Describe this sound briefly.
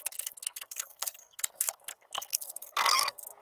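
Hand-tool work on a steering tie rod end: irregular metallic clicks and clinks, with wavering squeaks.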